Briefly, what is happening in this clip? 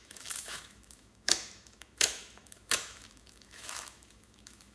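Hands squeezing, stretching and folding glossy slime mixed with floam foam beads, making sticky pops and crackles in irregular bursts, with a couple of quieter spells between handfuls.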